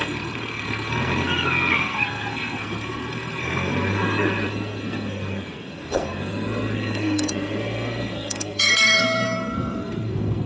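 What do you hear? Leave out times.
Diesel engines of a JCB backhoe loader and a Tata tipper truck running, the low drone swelling and dipping as the loader works.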